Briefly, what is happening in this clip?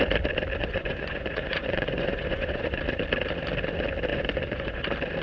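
Steady, muffled hum of a boat motor heard underwater through a submerged action-camera housing, with faint scattered ticks.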